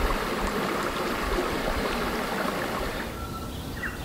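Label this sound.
river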